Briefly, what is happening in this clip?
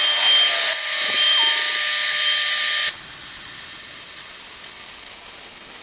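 Wire-feed (MIG) welder arc crackling and hissing as beads are laid on steel square tubing, in two runs.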